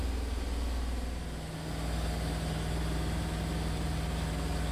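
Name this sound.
boat engine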